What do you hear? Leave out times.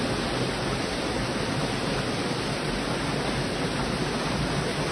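Small waterfall pouring into a rocky pool: a steady, even rush of falling and churning water.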